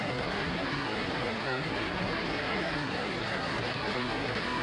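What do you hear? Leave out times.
Radio-control DC-6B scale model's engines and propellers in flight, picked up by the onboard camera: a steady dense drone with wind rush and a faint steady whine, loud enough to overload the recording.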